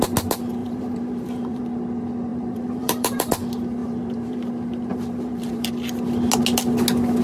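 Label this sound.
clicks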